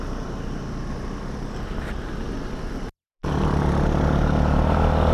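Scooter engine running on a rough dirt road, with road rumble and wind noise on the helmet camera. After a short dropout about two and a half seconds in, a steadier engine drone whose pitch rises slowly as the throttle opens.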